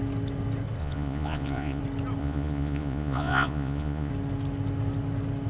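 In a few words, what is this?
military vehicle engine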